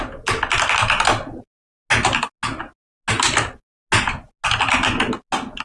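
Typing on a computer keyboard in about seven short runs of keystrokes, with brief pauses between them.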